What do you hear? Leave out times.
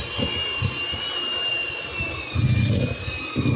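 Electric hand mixer running at speed with a steady high motor whine, its beaters churning through softened butter and brown sugar in a plastic bowl to cream them.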